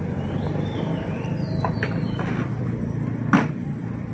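A single sharp click about three and a half seconds in, over a steady low hum, with a few faint high chirps or squeaks before it.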